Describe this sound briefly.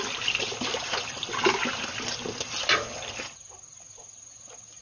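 Water running and splashing.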